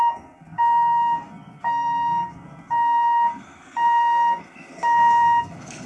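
Level-crossing warning buzzer beeping about once a second, a single steady tone in six long beeps, while the electric boom barrier lifts to open the road. It stops near the end, over a low mechanical rumble.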